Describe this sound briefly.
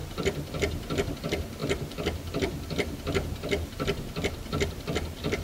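Small model Stirling (hot-air) engine running on its burner flame, its mechanism ticking steadily and evenly with each turn of the flywheel.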